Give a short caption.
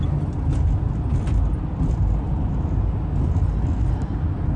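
Car driving through city streets.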